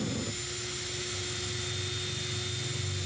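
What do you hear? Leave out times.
Makita cordless drill running at high speed with a small bit, drilling a test hole through a car's sheet-metal firewall. A steady high whine.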